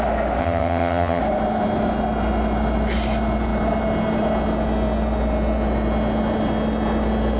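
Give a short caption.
BART train running at speed, heard from inside the car.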